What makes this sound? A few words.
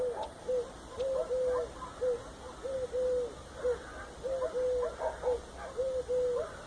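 animal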